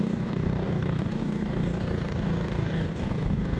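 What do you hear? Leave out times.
Racing kart engine running steadily at a nearly constant pitch, wavering only slightly, with no rising or falling revs.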